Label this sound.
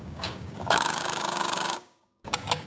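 power drill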